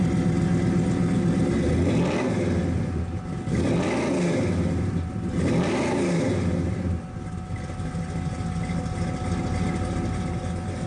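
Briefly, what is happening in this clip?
Ford Ranchero's Boss 351 Cleveland V8, built with a Comp cam and MSD ignition, running loud.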